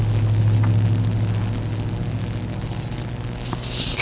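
Steady low background hum with faint hiss, stronger in the first two seconds or so and easing off after, with a faint click near the end.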